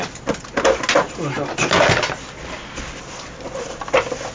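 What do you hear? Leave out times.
Cardboard trading-card boxes and cards handled on a table: rubbing and light tapping, with a few sharp knocks.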